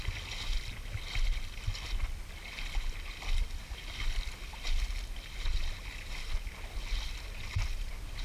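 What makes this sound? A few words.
water splashing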